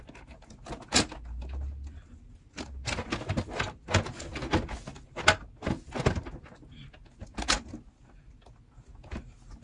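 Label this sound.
computer parts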